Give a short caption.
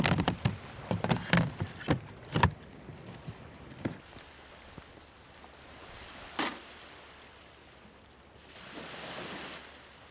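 Camping gear being set up.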